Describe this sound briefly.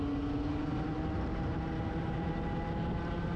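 Racing kart's Rotax two-stroke engine.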